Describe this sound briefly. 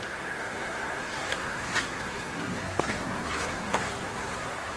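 Steady noise of a passenger train pulling away over snowy track.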